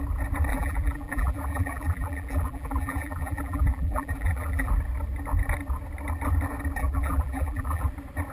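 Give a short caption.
Wind buffeting a GoPro's microphone as it hangs from a kite line high in the air: a gusty low rumble that swells and fades.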